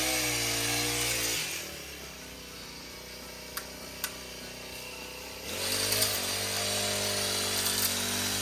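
Petrol pole hedge trimmer's small engine revving high, dropping back to a lower idle about one and a half seconds in, then revved up hard again about five and a half seconds in.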